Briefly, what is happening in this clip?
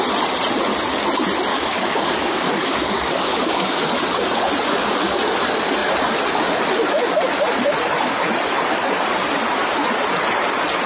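Shallow river running fast over a pebble bed, giving a steady rushing, babbling water noise.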